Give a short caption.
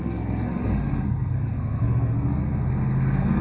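Pickup truck engine running hard under full load as it drags a weight-transfer pulling sled.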